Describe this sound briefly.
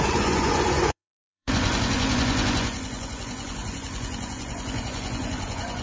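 Tracked excavator's diesel engine running steadily, with scattered clicks and knocks.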